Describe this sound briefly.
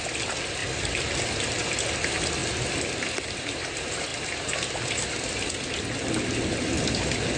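Steady heavy rain falling on a tile roof, pouring and trickling.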